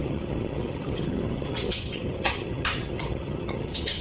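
Scattered light clicks and cracks as boiled crabs are broken apart and picked by hand, with a few small knocks against plates, over a steady low hum.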